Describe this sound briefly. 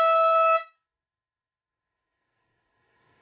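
Handheld compressed-gas can air horn (Ozark Trail) blaring in separate blasts, each opening with a quick downward swoop in pitch before holding one steady, piercing tone.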